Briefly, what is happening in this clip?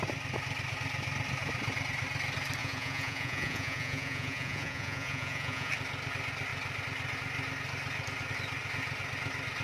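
Diesel SUV engine idling steadily, heard close to its tailpipe, with a few faint metal clicks from the bracket and bolts being handled.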